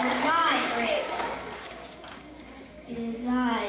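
High-pitched voices speaking indistinctly in two short stretches, one at the start and one near the end, with a quieter gap between.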